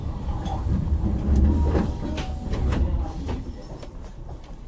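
Keihan 7200-series electric train, heard from inside the car: a low rumble with scattered knocks and clunks, loudest about one and a half seconds in, around a station stop.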